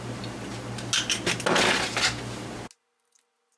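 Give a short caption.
Raw eggs being cracked into a plastic mixing bowl.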